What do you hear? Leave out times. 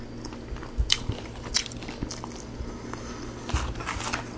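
Close-miked chewing and crunching of the last scraps of rotisserie chicken.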